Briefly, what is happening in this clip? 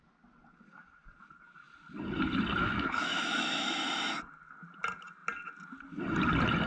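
A scuba diver breathing through a regulator underwater.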